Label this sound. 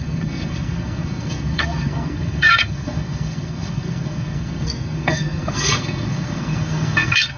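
cleaver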